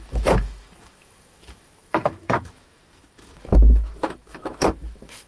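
Irregular sharp knocks and clicks from a wooden door insulated with foam and banner fabric and its metal latch being worked, with one heavy thump about three and a half seconds in as the door is shut.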